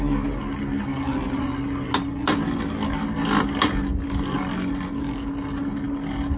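Two micro Beyblade spinning tops whirring around a clear plastic stadium, with a few sharp clacks as they hit each other or the stadium wall, the loudest about two and a half seconds in and two in quick succession near the end.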